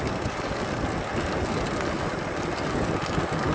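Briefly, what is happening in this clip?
Masi single-speed bicycle drivetrain running under pedalling: a steady whir of chain over chainring and rolling tyres, broken by a few sharp clicks.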